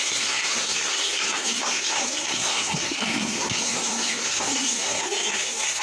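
Hot oil sizzling and crackling steadily as chicken 65 pieces deep-fry in a pan, with two light knocks about three and three and a half seconds in.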